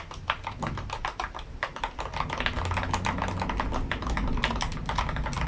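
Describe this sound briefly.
Fast, random typing on an NK65 Entry Edition mechanical keyboard with lubed, spring-swapped C³Equalz x TKC Banana Split tactile switches and SA Royalty keycaps.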